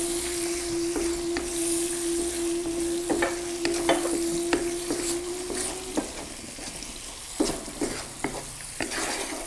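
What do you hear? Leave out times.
Prawns, sliced onion and turmeric frying in oil in a nonstick wok, sizzling, while a wooden spatula stirs and scrapes against the pan.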